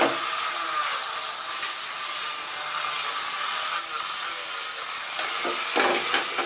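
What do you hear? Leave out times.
Continuous rasping rub of a tool or abrasive on the wood of an old wooden chair being refinished.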